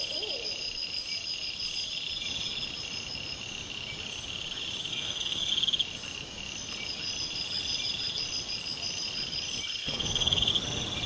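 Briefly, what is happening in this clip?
Crickets chirping in repeated high bursts, with a steady background hiss that changes level abruptly a few times where the recording cuts.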